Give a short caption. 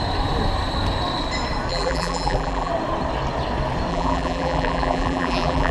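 Steady rumbling ride noise from a chest-mounted action camera on a moving bicycle: wind on the microphone and tyres on the road, with motor traffic around.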